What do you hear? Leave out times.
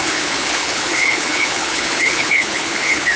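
Steady rain hiss.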